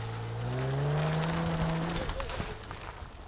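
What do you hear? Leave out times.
Jeep engine revving as the Jeep drives through mud.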